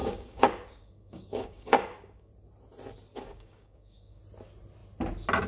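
Kitchen knife dicing an onion, the blade knocking on a plastic chopping board in irregular clusters of a few strokes each, with a heavier knock near the end.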